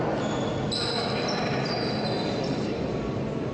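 A basketball bouncing on a gym floor during a game, with high squeaks and indistinct chatter in the hall.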